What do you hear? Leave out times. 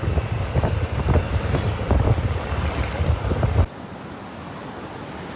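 Loud wind buffeting on the microphone of a motor scooter moving at road speed.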